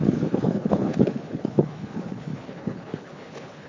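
Wind buffeting the microphone: irregular low rumbling gusts, heaviest over the first two seconds, then easing to a steadier, lower rush.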